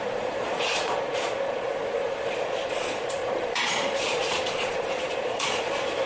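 Large scissors snipping into a fabric back brace, a few short sharp clicks, with one louder clatter about halfway through as a stay strip taken from the brace drops onto the table.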